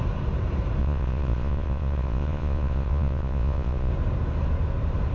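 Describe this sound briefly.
Steady, even drone inside a Volvo semi-truck's cab while it cruises: the diesel engine's low hum mixed with road noise, unchanging throughout.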